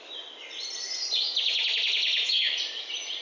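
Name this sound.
bird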